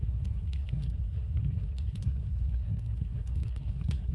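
A burning airliner roaring as it comes down: a deep, steady rumble with scattered crackles.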